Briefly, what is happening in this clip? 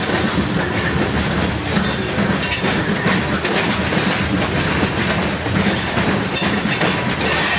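Freight train of coal hopper cars rolling past: a steady rumble of steel wheels on rail, clicking over the rail joints, with a few louder high-pitched screeches.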